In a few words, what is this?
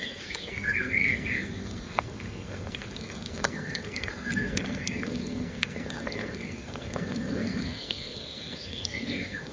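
bird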